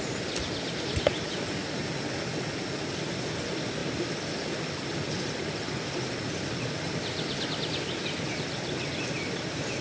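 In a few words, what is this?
stream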